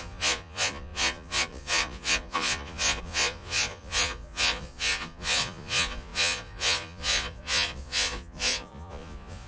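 Socket ratchet clicking in quick back-and-forth strokes, about three a second, running a 10 mm bolt back in on the bottom of the coolant expansion tank. The strokes stop about eight and a half seconds in.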